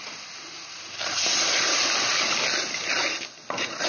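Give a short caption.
Ground onion-tomato paste sizzling in hot oil in a steel kadhai as a wooden spatula stirs it.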